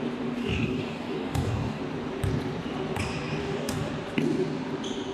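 Basketball game sounds: several short sneaker squeaks on the court floor and sharp thuds of the ball bouncing, over a steady murmur of voices.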